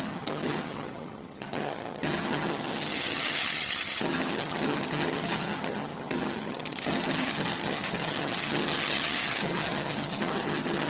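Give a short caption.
Fireworks display: a continuous, rapid barrage of aerial shell bursts and bangs.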